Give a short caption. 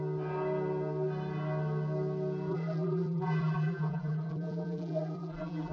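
Several church bells ringing together in a continuous peal, the strokes overlapping with long ringing tones.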